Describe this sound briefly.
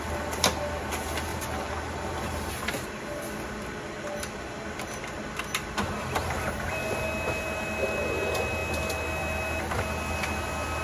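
Office photocopier running a copy job: a steady mechanical hum with repeated paper-feed clicks and a couple of steady high tones.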